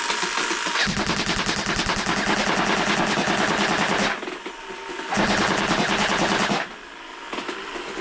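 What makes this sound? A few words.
airsoft gun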